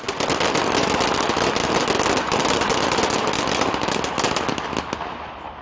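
Ceremonial rifle salute fired by massed ranks of soldiers: a loud, rapid ripple of many shots running together into a dense crackle for about five seconds, thinning out and stopping shortly before the end.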